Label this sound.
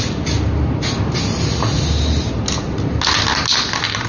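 spray can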